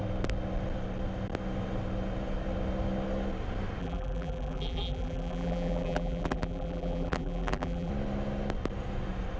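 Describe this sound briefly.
Benelli Café Racer 1130's three-cylinder engine running at light throttle at low road speed, its note steady with gentle dips and rises in pitch. A few faint clicks sound over it.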